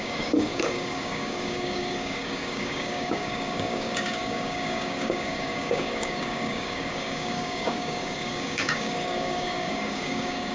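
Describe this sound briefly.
Scattered short metal clinks and knocks of hand tools and parts during the teardown of a 604 crate engine, over a steady shop hum.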